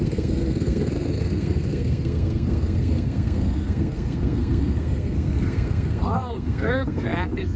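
Loaded coal cars rolling slowly past on the rails: a steady, dense rumble with the rattling clatter of steel wheels and car bodies.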